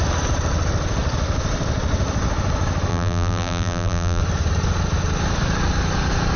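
Motorcycle engine running steadily under way, heard from the rider's own bike.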